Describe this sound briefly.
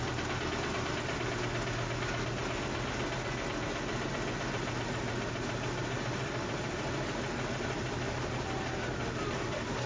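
Beko WDC7523002W washer-dryer finishing an interim spin: the drum spins with a loud steady running noise.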